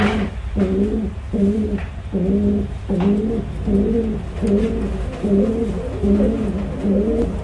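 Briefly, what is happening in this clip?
Iraqi domestic pigeons cooing in a wooden nest box.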